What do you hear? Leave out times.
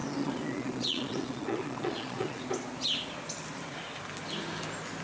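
Brown laying hens giving short, low clucks.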